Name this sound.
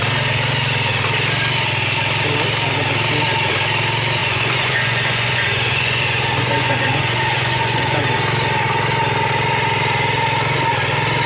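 power tiller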